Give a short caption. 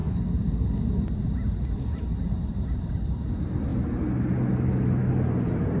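Outdoor ambience carried by a low, steady engine rumble of a nearby motor vehicle.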